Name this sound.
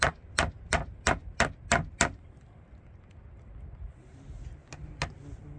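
knocking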